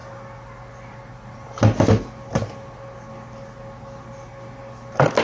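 A cardboard Funko Pop box with a plastic window being handled: two short clusters of knocks and scrapes, one about two seconds in as it is turned around, and a louder one a little past five seconds as the box is set down on the table. A faint steady hum runs underneath.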